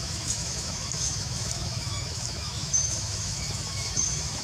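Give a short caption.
Outdoor ambience: short, thin, high-pitched chirps or squeaks repeating irregularly over a steady low rumble.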